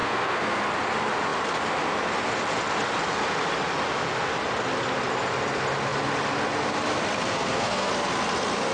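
Steady city traffic noise: a continuous wash of road vehicles, with faint engine hum drifting in and out.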